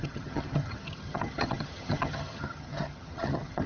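Irregular light clicks and knocks of hard plastic as the StarQ W3 pressure washer's plastic casing is handled and pulled apart by hand.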